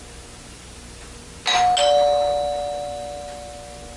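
A two-note ding-dong doorbell chime about halfway through: a higher note, then a lower one a moment later, both ringing out slowly. It signals someone at the front door.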